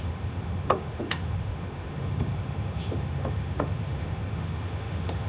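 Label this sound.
oil filter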